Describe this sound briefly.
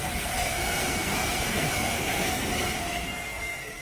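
Thameslink Class 700 electric multiple unit passing through the station at speed.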